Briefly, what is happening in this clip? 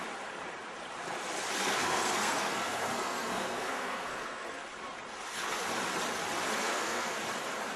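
Waves washing onto a shore.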